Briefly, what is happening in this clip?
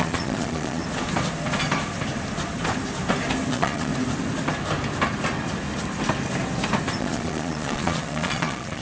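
Railway coaches running past: a steady rumble with repeated clicks of wheels over rail joints.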